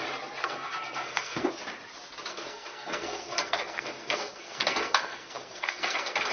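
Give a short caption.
A rag and a thin wooden stick scrubbing, scraping and tapping inside the steel case of a two-burner liquid-fuel camp stove, in short irregular clicks and rubs. Birds call in the background.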